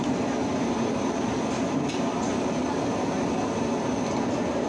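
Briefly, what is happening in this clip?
Potato fries deep-frying in a large pan of hot oil: a steady sizzling hiss, with a few faint clicks.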